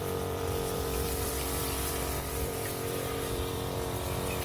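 Crop sprayer running steadily, its pump motor humming while liquid hisses out of the spray lance over rice plants.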